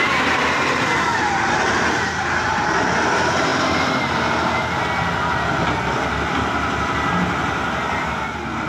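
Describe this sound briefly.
Diesel engine and hydraulics of a LiuGong 920D crawler excavator working.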